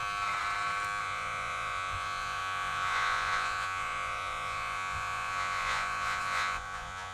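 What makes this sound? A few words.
hair clippers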